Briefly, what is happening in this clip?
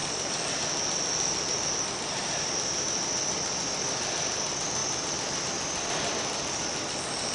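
Small electric motors of a found-object sound installation running: a steady high-pitched whine with faint irregular clicking beneath it.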